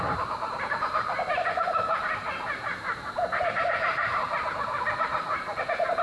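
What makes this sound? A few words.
bird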